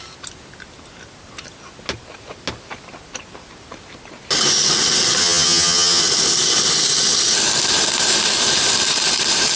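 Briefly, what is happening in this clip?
A few light clicks.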